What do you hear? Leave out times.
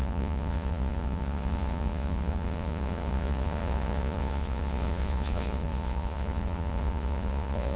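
Steady engine drone and road rumble heard from inside a coach on the highway.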